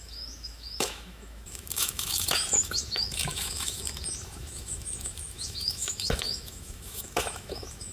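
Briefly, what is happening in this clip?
Small birds chirping over and over.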